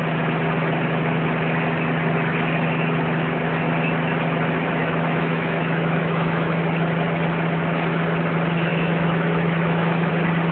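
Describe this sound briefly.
Car cruising, heard from inside the cabin: a steady low engine hum with tyre and road noise.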